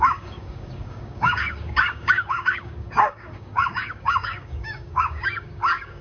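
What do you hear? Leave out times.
Dog barking: a few spaced barks.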